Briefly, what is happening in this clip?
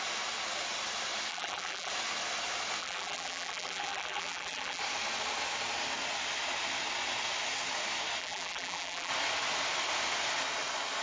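A pressure washer runs with its lance jetting water into a plastic drum partly full of water, making a steady rushing hiss as it churns the water.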